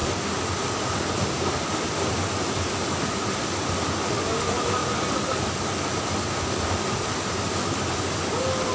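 Steady rush of stream water splashing into a rocky pool.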